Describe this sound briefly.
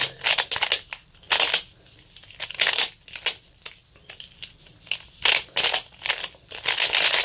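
A plastic Pyraminx puzzle being turned rapidly by hand: runs of quick plastic clicks and rattles with short pauses between them.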